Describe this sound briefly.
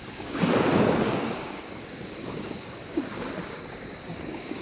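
Small waves washing onto a pebble beach.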